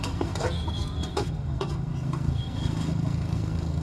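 Metal spatula clanking and scraping against a large wok during stir-frying, in irregular sharp knocks a few times a second, over a low steady rumble.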